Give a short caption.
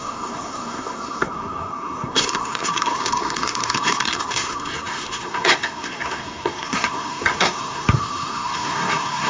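Kitchen handling sounds while cooking: scattered sharp knocks and clicks as an egg carton and a glass bowl are set on a stone counter and an egg is cracked into the bowl, over a faint steady sizzle of bacon frying in a pan on the stove.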